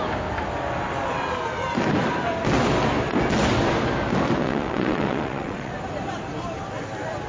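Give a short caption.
A fireworks salute with shells bursting overhead in a long run of bangs, and the voices of a crowd of onlookers heard among them, loudest in a few drawn-out shouts.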